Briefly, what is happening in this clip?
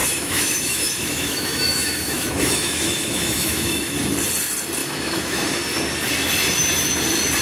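Railroad cars of a train rolling on the rails, with wheels squealing in high, shifting tones and clicking over rail joints.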